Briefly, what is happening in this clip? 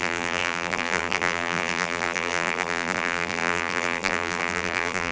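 Audience applauding steadily, many hands clapping at once in an even, unbroken wash.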